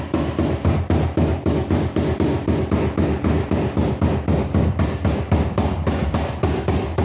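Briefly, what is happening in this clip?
A hammer tapping a door sweep down along the bottom of a door.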